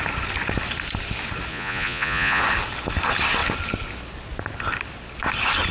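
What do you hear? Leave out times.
Small waves splashing against the side of a boat in short bursts, with scattered light clicks and knocks from fishing tackle being handled.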